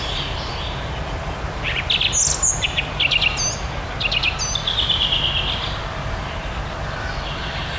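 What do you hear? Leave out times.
Wild birds singing and calling.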